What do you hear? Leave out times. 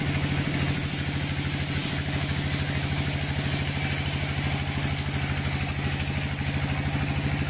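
Sawmill's engine running steadily at a constant speed, an even mechanical drone that holds the same pitch throughout.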